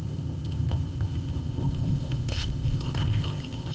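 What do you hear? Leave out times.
A person chewing and biting food close to the microphone, with scattered crisp crunches and clicks and a denser burst of crunching late on, over a steady low hum.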